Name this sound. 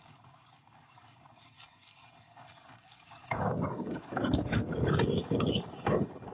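wind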